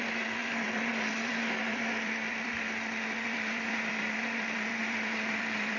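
Black+Decker countertop blender running at a steady speed, blending coconut pieces with water into coconut milk: a constant motor hum under the whir of the churning liquid.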